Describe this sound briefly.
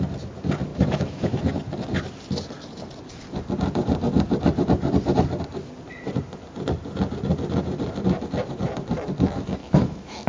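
Plastic trim tool scraping leftover double-sided tape and glue residue off a pickup truck's painted door in quick, uneven strokes. The scraping comes in bursts with short pauses between them.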